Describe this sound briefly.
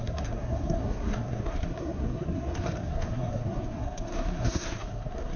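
A 24 V, 250 W rear hub motor run at 48 V whines at a steady high pitch under full throttle. Underneath are wind on the microphone and rattles and knocks from riding over rough ground.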